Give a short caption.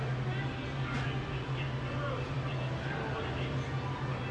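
Indistinct crowd chatter over a steady low hum while the ride car waits in the station.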